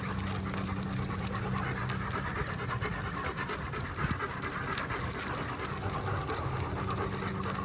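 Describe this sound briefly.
Dogs panting steadily while walking on leash, over a steady low hum.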